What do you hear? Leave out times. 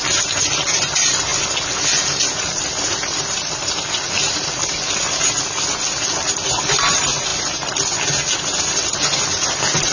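Coconut-milk stew with fish and vegetables simmering in a wok, a steady bubbling hiss with a few sharp clicks.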